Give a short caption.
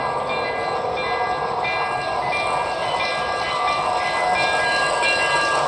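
Model steam locomotive running toward the listener out of a tunnel, its sound growing steadily louder.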